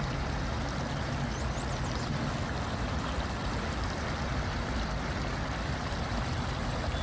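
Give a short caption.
Water trickling steadily over a small rock cascade into a pond.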